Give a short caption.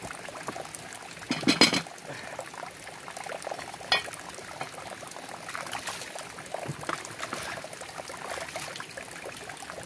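Water running from above and splashing into a plastic basin, with rice being swished and rinsed in an aluminium pot.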